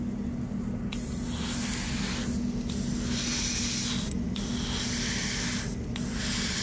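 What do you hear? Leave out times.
Airbrush spraying paint.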